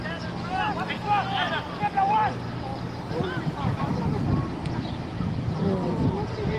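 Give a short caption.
Players' shouts and calls on an outdoor soccer pitch, heard at a distance.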